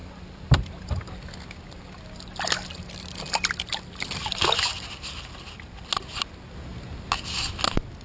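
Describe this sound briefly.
Water sloshing and splashing against a plastic kayak, with a few sharp knocks now and then.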